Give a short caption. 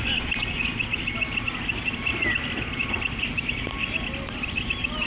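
Outdoor lakeside ambience: insects trill in a rapid, pulsing chorus, with scattered bird chirps and a few sharp clicks.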